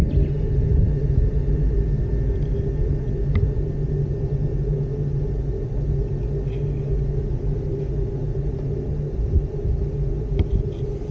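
Steady low rumble and hum inside a ropeway gondola cabin as it rides along the cable, with a couple of faint ticks.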